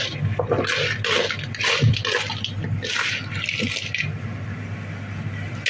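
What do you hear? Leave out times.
Cooked sea snails being stirred in a thick sauce in a pan with a wooden spatula.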